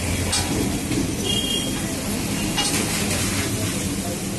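A small wooden spoon stirring and scraping wet chaat (curd, chutneys, potato) in a paper bowl, with two light clicks, over a steady hiss.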